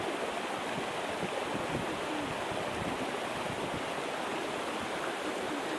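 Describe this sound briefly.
Steady rush of the Orekhovsky waterfall on the Bezumenka river, water pouring over the rock ledge at the top of the falls.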